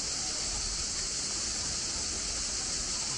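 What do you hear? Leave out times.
Cicadas singing in a steady, unbroken high-pitched chorus, with a low rumble underneath.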